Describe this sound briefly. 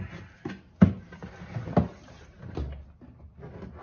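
A few separate knocks and bumps from a large plastic bin and a plastic cup being handled as the bin is tilted.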